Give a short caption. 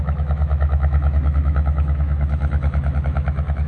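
Diesel engine of heavy earthmoving equipment running.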